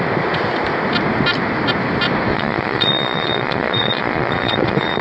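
Garrett pinpointer beeping while it is probed through dug beach sand for a target: short regular beeps, then from about three seconds in several longer held tones as it closes on the coin. Steady wind rush underneath.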